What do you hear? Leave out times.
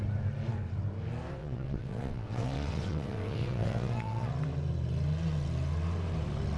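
Engines of several old road cars in a wreck race on a dirt track, running hard and overlapping, their pitches repeatedly rising and falling as they accelerate, corner and pass.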